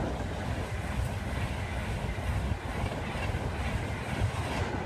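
Virgin Trains East Coast InterCity 225 electric train, Mark 4 coaches, passing at speed: a loud, steady rush of wheel and rail noise that builds as the train arrives and falls away as the last vehicle clears.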